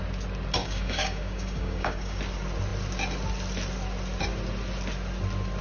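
Steel spatula tapping and scraping on a tawa as a paratha frying in ghee is flipped and pressed down. There are a few sharp clicks, the loudest about one and a half seconds in, over a steady light sizzle.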